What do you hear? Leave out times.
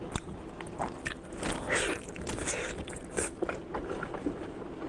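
Close-miked eating sounds from someone biting into and chewing pork knuckle and tearing it by hand: irregular sharp clicks and short moist bursts, with no steady rhythm.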